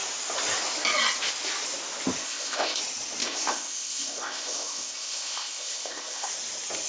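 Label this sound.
cooking stove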